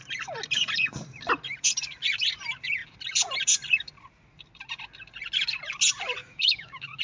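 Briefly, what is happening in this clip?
A flock of budgerigars chattering and warbling.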